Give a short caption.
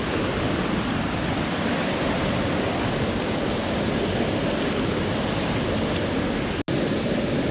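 Mountain stream running.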